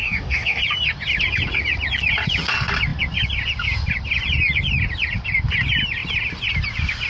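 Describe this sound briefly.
A flock of young meat chickens peeping constantly, many short falling peeps overlapping one another.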